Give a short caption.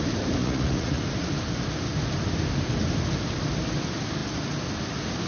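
Heavy thunderstorm rain falling steadily on foliage.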